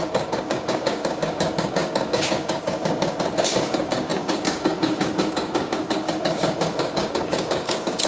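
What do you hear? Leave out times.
CNY E960 computerized embroidery machine stitching a design at a steady, rapid needle rate, its speed set to 650 stitches a minute, with a sharper click now and then.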